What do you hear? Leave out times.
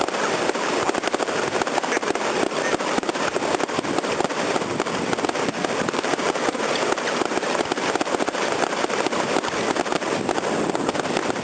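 Fireworks display: a dense, unbroken crackle and popping of many small reports running together at a steady, loud level, with no single big blast standing out.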